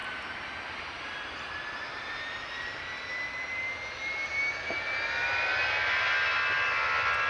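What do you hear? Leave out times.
Airbus A320-232's twin IAE V2500 turbofan engines spooling up for takeoff.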